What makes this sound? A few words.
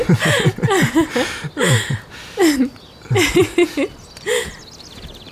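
people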